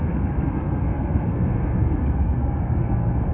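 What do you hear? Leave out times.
Low, steady rumble of a distant train on the line.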